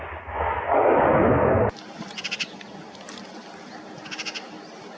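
A wild boar squealing for about a second just after being hit by a rifle shot. Then, after a cut, a quiet outdoor background with two brief bursts of faint, rapid high chirps.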